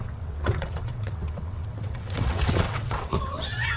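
A car door opening and a man falling out of an SUV onto a gravel drive: a few knocks and clicks, then a burst of noise about two and a half seconds in as he lands. A voice is heard near the end.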